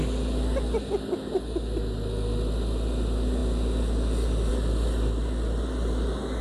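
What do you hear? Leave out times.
Volvo crawler excavator's diesel engine running steadily with a constant hum.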